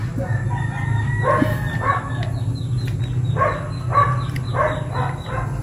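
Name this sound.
animal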